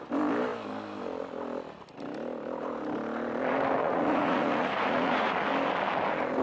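Single-cylinder four-stroke KTM 350 EXC dirt bike engine pulling hard up a steep hill, the throttle easing off twice in the first couple of seconds, then held open. From about halfway a loud rushing noise joins over the engine.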